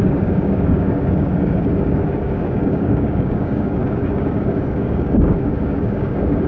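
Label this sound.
rumble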